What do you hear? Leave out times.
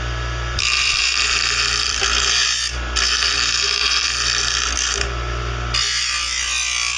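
Bench grinder running, its wheel grinding the edge of a stainless steel plate in repeated passes: a steady low motor hum with a high grinding hiss that comes and goes as the steel is pressed on and lifted off.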